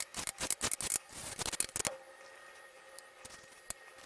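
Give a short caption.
Wood glue being spread across a wooden panel with a hand spreader.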